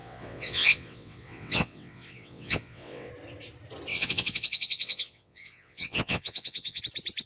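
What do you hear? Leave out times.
Lutino peach-faced lovebirds chattering.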